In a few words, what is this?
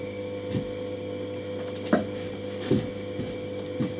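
hum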